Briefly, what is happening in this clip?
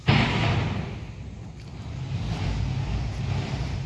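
Low, steady engine rumble of heavy construction machinery.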